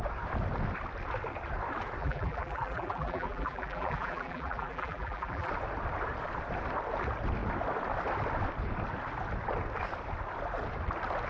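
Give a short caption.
Water rushing and splashing along the hull of a MAZU Pro Elite surfski as it is paddled through choppy sea, with uneven low wind buffeting on the microphone.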